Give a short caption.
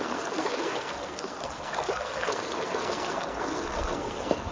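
Water of a shallow, rocky river running and swirling, a steady rushing noise that swells and eases.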